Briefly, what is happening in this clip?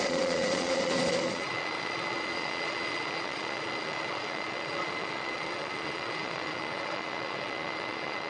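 Steady turbine whine and rushing noise from a parked Airbus A400M with its propellers stopped: its auxiliary power unit running.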